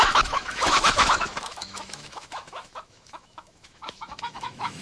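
A flock of chickens clucking and squawking in alarm as they are chased, with a loud flurry in the first second and a half, then quieter scattered clucks.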